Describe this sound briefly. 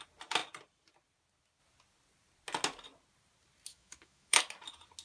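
Quick plastic clicks and clatter of permanent markers and their caps being handled and set down among bottle tops, in three short bunches.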